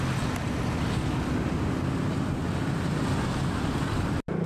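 Heavy wind noise on the microphone over the low running of a vehicle engine as a lifted Jeep Wrangler on mud tires rolls past. Near the end it cuts to a steadier low engine hum.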